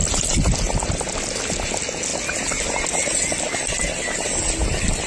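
Tamarind and coconut masala gravy boiling in a pot, a steady dense bubbling with many small pops. It has come to a full boil, the point at which the fish goes in.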